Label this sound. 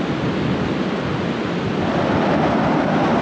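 stream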